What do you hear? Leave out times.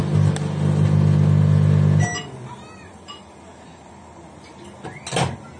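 Panasonic NN-GT353M microwave oven with a newly fitted 2M319J magnetron.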